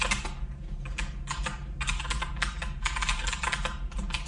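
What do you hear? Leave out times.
Typing on a computer keyboard: rapid keystrokes in quick runs with short pauses between them.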